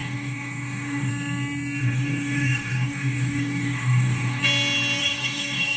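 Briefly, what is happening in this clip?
CNC router spindle running and cutting a pocket in a wooden board, with the steady whine of the stepper motors moving the gantry.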